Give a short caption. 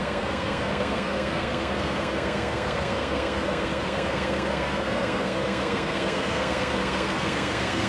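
Diesel farm machinery running steadily: a Gregoire G106 grape harvester driving up the vineyard track, with a tractor close by.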